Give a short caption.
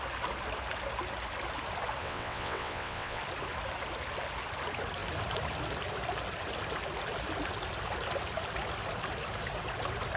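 Shallow creek water running and trickling over rocks.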